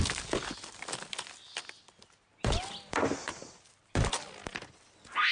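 Bearded capuchin monkey pounding a palm nut with a heavy stone hammer on a rock anvil: sharp knocking strikes, a heavy one about every one and a half seconds with lighter knocks between. A brief hissing burst comes near the end.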